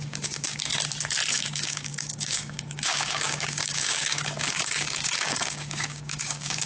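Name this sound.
card pack wrapper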